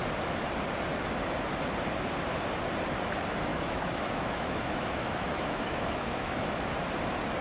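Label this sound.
stream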